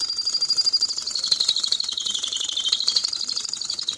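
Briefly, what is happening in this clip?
Köhler tin toy bird chirping.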